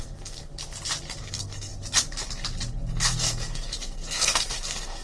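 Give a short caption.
2013-14 Panini Contenders hockey card packs being torn open and crinkled by hand: a run of irregular crackling foil-wrapper rustles.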